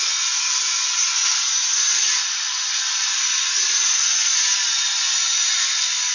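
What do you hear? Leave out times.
Xiaomi Mi Robot Vacuum Mop Essential running on a tile floor, its suction fan and brushes making a steady airy whine with a few faint high tones.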